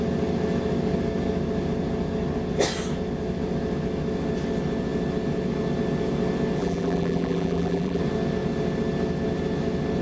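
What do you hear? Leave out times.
Mercedes-Benz Citaro G articulated bus's OM 457 hLA diesel engine running steadily, heard from inside the passenger cabin as a low drone with a steady hum.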